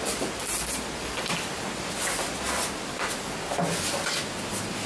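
Scattered light clicks and taps, about half a dozen over a few seconds, from the refitted bottom cover of a MacBook Pro being pressed into place and its small screws being picked up by hand.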